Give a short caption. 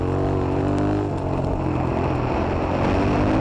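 Motorcycle engine running under way, its revs rising and falling as the throttle changes.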